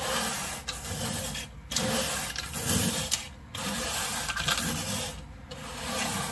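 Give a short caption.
Long-handled bristle brush scrubbing the pile of a wool rug.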